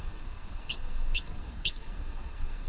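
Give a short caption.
A yellow domestic chicken chick peeping.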